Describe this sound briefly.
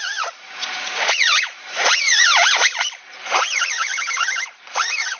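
Air-powered right-angle die grinder with a Roloc Scotch-Brite disc, run in about a dozen short bursts with brief stops between. Its high whine sags and recovers in pitch as it is pressed against the screwdriver's metal ferrule to buff off the last of the epoxy.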